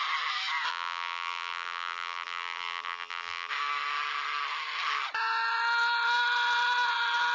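A man screaming at the top of his voice in long, steady, high-pitched screams. One scream breaks off about five seconds in and the next begins straight away.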